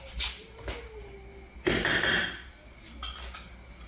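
Three sharp clinks of chopsticks against a small bowl, then a sudden burst of sizzling from the frying pan about two seconds in that fades over about a second.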